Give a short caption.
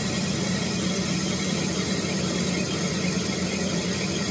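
Colchester Chipmaster lathe running while turning a cast iron flywheel, with a steady high-pitched squeal from the cut.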